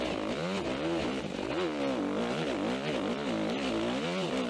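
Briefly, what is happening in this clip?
Yamaha 250F dirt bike's four-stroke single-cylinder engine being ridden hard, its pitch rising and falling continuously as the throttle is worked and the gears change.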